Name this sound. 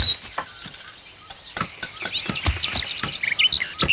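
bird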